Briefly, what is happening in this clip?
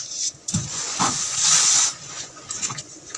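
Scattered light clicks, knocks and rustling close to the microphone.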